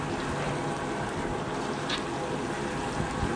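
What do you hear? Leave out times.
Hot oil sizzling steadily as battered chicken pakoras deep-fry in a wok, with a few sharp clicks along the way.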